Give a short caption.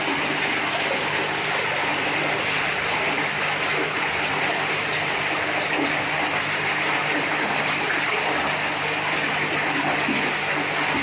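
Running water splashing and trickling steadily into a fish pond, over a faint steady low hum.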